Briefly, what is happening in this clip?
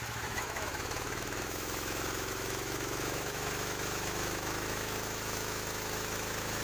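Engine-driven portable circular-saw sawmill running steadily while its saw blade cuts through a log, the engine's drone mixed with the noise of the blade in the wood.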